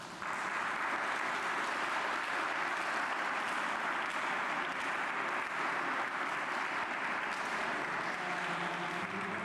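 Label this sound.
audience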